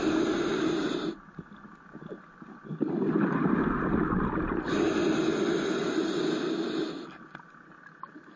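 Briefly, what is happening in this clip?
Scuba diver's exhaled breath bubbling out of the regulator underwater.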